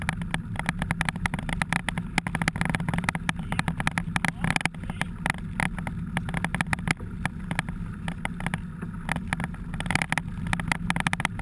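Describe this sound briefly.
Mountain bike ridden over rough dirt, heard through a handlebar-mounted GoPro: continuous rattling and knocking of the bike and camera mount over a steady low hum.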